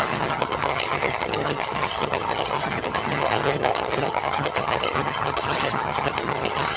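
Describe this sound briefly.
A passenger train, a WDP-4 diesel locomotive and its coaches, rolling directly over a camera set between the rails.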